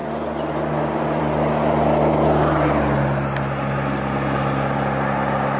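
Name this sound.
vehicle engine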